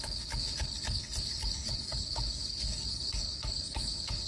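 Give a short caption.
Broad knife blade chopping and shaving a thin wooden stick against a wooden block.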